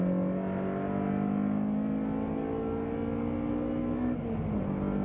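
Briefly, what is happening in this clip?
BMW M3 rally car's engine heard from inside the cabin at speed, its note climbing through the revs, dropping sharply at the gear changes and pulling up again.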